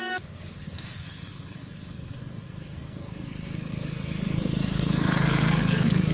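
A motor vehicle's engine passing close by, growing louder to a peak near the end and then starting to fade.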